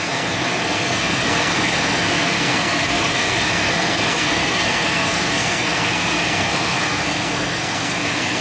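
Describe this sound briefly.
Large sawmill band saw running steadily as timber boards are fed through it: a continuous machine hum under the hiss of the blade cutting wood.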